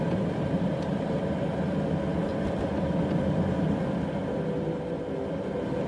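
Car engine and tyre noise heard from inside the cabin while driving on a wet mountain road: a steady low rumble.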